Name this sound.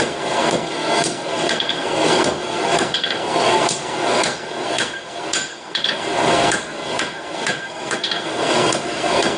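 hammer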